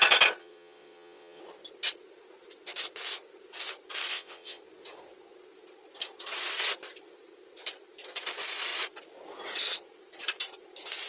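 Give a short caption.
Steel scroll pieces and flat bar clinking and scraping against the welded grill frame on a concrete floor as they are set in place, with clusters of rapid clattering, over a steady hum.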